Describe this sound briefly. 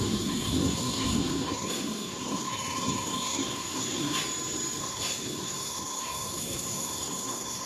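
WLtoys V913 electric RC helicopter in flight: a steady high motor and gear whine with rushing air noise in patches.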